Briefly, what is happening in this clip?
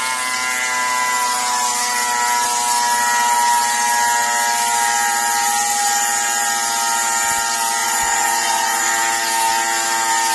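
Handheld nano mist spray gun running.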